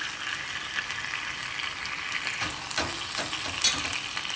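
Chunks of beef sizzling steadily in hot oil in a pot as they brown on the outside, with a few sharp clicks of a fork against the pot, the loudest about a second before the end.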